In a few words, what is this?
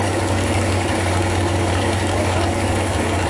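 truck engine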